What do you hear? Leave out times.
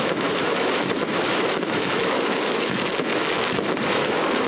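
Professional display fireworks firing in a dense, unbroken barrage: bangs and crackling bursts follow each other so fast that they merge into a continuous roar, with no pause.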